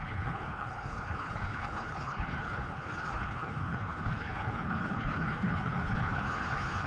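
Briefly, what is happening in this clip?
Inline speed skate wheels rolling fast on an asphalt path, a steady rolling noise with wind buffeting the microphone.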